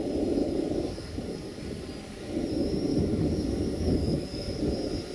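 Drone's propellers and motors buzzing in flight: a steady rushing noise that swells and eases, with a thin high whine held above it.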